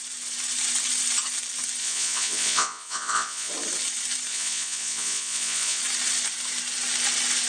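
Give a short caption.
Vegetables frying in hot oil in a stainless steel skillet, a steady sizzle, as handfuls of sliced vegetables are tossed into the pan.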